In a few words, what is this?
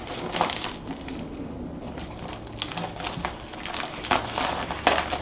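plastic mailer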